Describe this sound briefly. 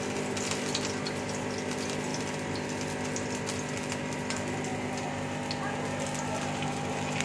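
Potato and paneer tikki patties sizzling in hot oil in a frying pan.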